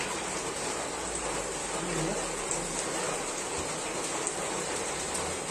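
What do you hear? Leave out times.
A steady, even hiss like rain falling, unchanging in level.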